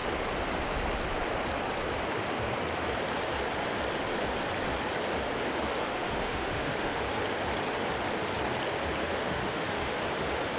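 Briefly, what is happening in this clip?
Mountain stream flowing, a steady even rush of water.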